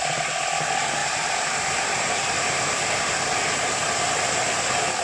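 Homemade 3D-printed centrifugal water pump, driven by a 24 V DC drill motor run on 12 V, running steadily while held submerged in a tub. A steady motor whine sits over the rush and splash of the water it churns.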